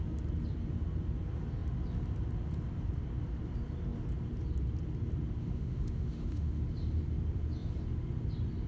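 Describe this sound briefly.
Ten-day-old kittens mewing: a few faint high squeaks.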